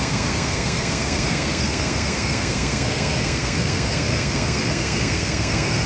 Soundscapes > Nature
Waterfall Cheddar Gorge
The sound of a waterfall running in Cheddar Gorge, Somerset, UK h20 water
cheddar, gorge, hydrogen, water, waterfall